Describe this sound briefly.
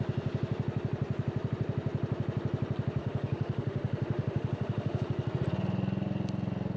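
Motorcycle engine running at low revs as the bike rolls slowly, with a fast, even beat of firing pulses.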